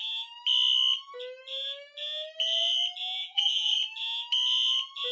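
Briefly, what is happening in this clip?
Fire alarm notification appliances sounding together in alarm, set off by an activated heat detector.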